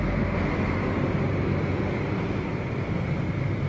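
Steady background road-traffic noise: a low rumble under a constant hiss, with no distinct events.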